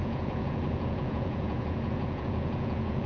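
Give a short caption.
Cummins ISL9 inline-six diesel engine of a NABI 40-SFW transit bus, heard from on board, running steadily with an even hum.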